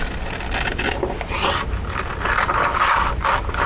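Scissors cutting through a sheet of paper: a run of short crisp snips and rasps as the blades work along the line.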